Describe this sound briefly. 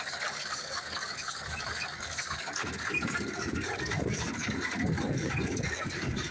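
Tractor engine running with a steady metallic clatter of rattling and clicking from the hitched Ransomes potato harvester's rod elevator and drive.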